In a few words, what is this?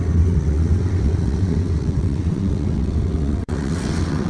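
rumble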